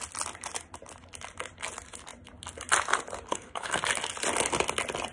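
Foil wrapper of a Pokémon card booster pack crinkling and tearing as it is pulled open by hand, in irregular crackly spells.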